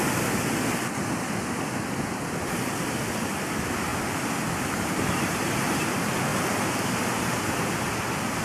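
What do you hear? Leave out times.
Small waves washing against a rocky shore: a steady, even rush of surf.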